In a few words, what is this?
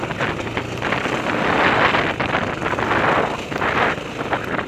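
dirt bike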